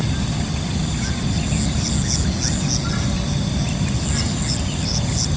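Insects chirping in a fast, even, pulsing trill that stops about four seconds in, with other scattered chirps, over a steady low rumble.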